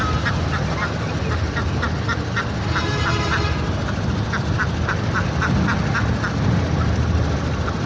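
Domestic ducks quacking, short calls repeated in quick runs, over a steady low rumble.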